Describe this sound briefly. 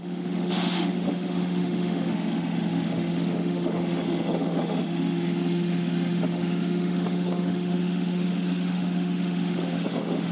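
Farm diesel engine running at a steady, even speed, a constant low drone.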